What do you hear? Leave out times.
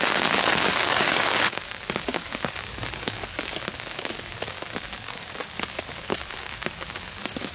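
Rain falling on a river's surface.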